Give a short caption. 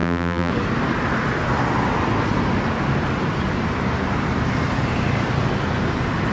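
Street traffic.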